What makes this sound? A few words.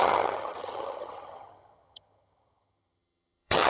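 pistol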